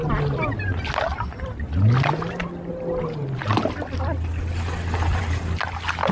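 Water splashing in a shallow river, a handful of sharp splashes a second or so apart over a steady wash of moving water. Under it a motor hums, its pitch sliding down, rising and falling once, then holding steady from about halfway.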